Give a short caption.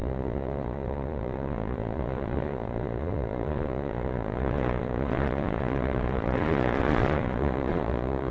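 Motor scooter engine running at steady road speed.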